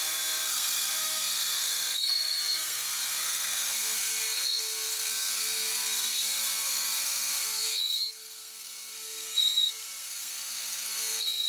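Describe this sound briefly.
CNC mill-turn lathe machining an aluminium part: the spindle and live tooling run with a steady whine over the hiss of cutting.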